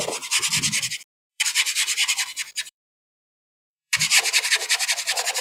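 Paintbrush scrubbing paint onto a canvas in quick back-and-forth strokes, blocking in a first coat; three faint spells of brushing with short pauses between, the last starting about four seconds in.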